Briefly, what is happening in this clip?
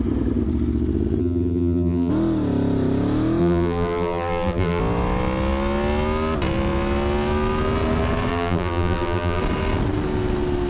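Aprilia Tuono V4 1100 Factory's V4 engine through a LeoVince LV-10 Shorty exhaust, ridden hard.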